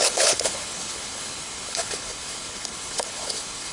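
Plastic ice-fishing tip-up being fitted over a hole in the ice: a quick run of knocks and scrapes in the first second, then a few single light plastic clicks as its flag is set.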